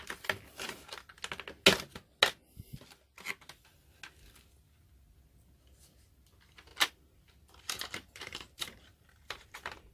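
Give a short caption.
Stiff clear plastic packaging crackling and clicking as hands pull it apart and lift it off a model locomotive, in two busy stretches, with a few sharper snaps.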